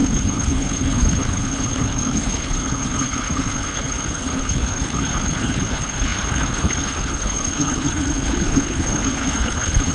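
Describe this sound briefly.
Wind rumbling and buffeting on the camera microphone, an uneven low noise with no distinct events. A faint steady high-pitched whine runs under it.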